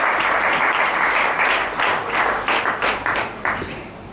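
Audience applause: many hands clapping together at first, then thinning to a few scattered claps that die away about four seconds in.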